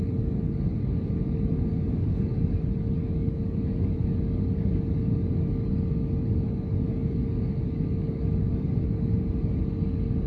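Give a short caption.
Airbus A320-200 cabin noise on final approach, heard from a window seat over the wing: a steady engine and airflow rumble with a constant hum running through it and no change in level.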